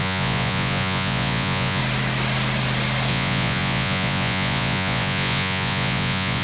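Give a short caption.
A pressure washer wand sprays a high-pressure jet of water onto concrete pavement, a loud steady hiss over the steady drone of the unit's engine.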